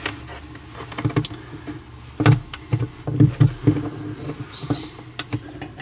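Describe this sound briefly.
Scattered light clicks, taps and rustles of handling as multimeter test probes and their leads are fumbled against the wire connectors behind a 12-volt outlet.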